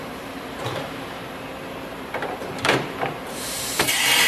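Matsuura MC-1000V CNC vertical machining center milling metal: steady machine noise with scattered sharp ticks and clatter of chips. About three and a half seconds in, a much louder high hiss starts.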